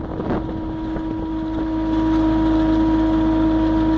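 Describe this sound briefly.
MultiOne mini loader's engine and hydraulics running steadily under load, driving a finger bar hedge cutter, with a constant droning tone.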